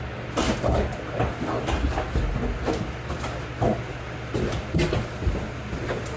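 Irregular knocks, thumps and shuffling footsteps as a wolf carcass is carried in and handled, with the sharpest knock about half a second in, over a steady low hum.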